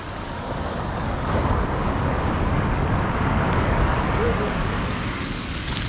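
Wind buffeting the microphone over the wash of surf on the beach. In the last second or two a higher hiss comes in as raw sausages are laid in a hot cast-iron pan on a portable gas stove and start to sizzle.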